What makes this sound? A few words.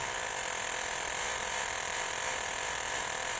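metal detector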